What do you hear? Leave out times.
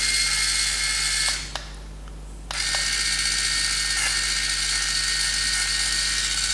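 Caresmith Bloom electric callus remover running with its roller spinning freely in the air: a steady high whine.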